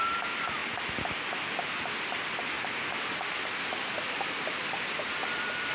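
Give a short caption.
A steady rush of river water.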